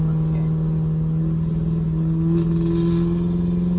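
Vehicle engine running steadily with a strong low drone, its pitch creeping slightly higher partway through as it gathers speed.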